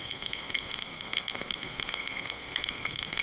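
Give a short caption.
Raindrops hitting the car in irregular sharp ticks, some loud, over a faint steady hiss, heard from inside the car.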